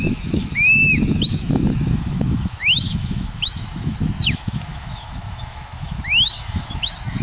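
Shepherd's whistle commands to a herding dog: a series of clean whistles, some quick upward sweeps and some arched notes that rise, hold and drop, the longest held near the end. Under them runs a steady low rumble of wind on the microphone.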